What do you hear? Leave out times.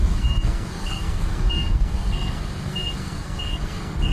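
Forklift engine running under the load of a heavy bandsaw.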